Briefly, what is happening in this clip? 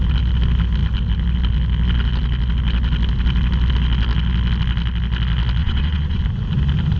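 Ultralight aircraft's engine and propeller running steadily, heard from inside the cockpit.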